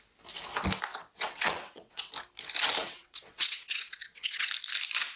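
Small crinkly plastic packet being crumpled and torn open, with irregular crackling throughout and a dull thump about a second in.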